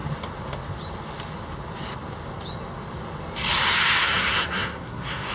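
Sugimoto slicer's long blade drawn through a rolled-up terry towel: one slicing stroke about three and a half seconds in, lasting about a second, then a shorter, fainter stroke near the end.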